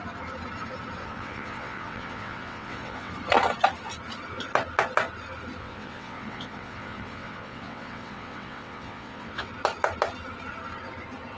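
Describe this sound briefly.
Hard plastic toy pieces clicking and tapping as they are handled.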